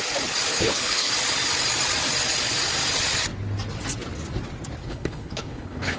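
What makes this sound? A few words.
power tool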